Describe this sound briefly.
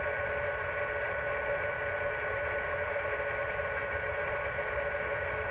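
Steady hum made of several held tones that do not change.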